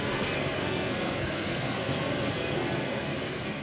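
Steady airport apron noise of aircraft and ground equipment, heard from inside the terminal, with no single event standing out. Near the end it switches abruptly to a louder, steady aircraft cabin hum.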